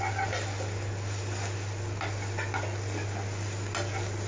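Metal slotted spoon stirring chopped onions sautéing in oil in a nonstick kadai: a light sizzle with the spoon scraping and clicking against the pan about six times, over a steady low hum.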